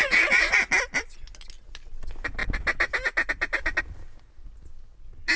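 Mallard duck call blown close by: fast runs of short chattering notes, broken by a pause, then near the end a string of loud quacks about four a second, calling to ducks over the decoys.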